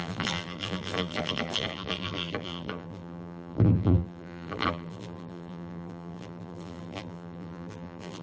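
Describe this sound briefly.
Table knife scraping peanut butter and jam onto bread slices, with a few sharp clicks of the knife and jar against a ceramic plate.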